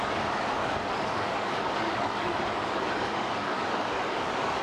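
Model freight train cars rolling past on the track: a steady, even running noise of metal wheels on the rails.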